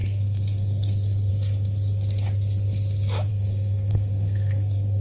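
A cut lime squeezed by hand, giving soft wet squishing and crackling from the rind and juice, with one sharp click about four seconds in. A steady low hum runs underneath.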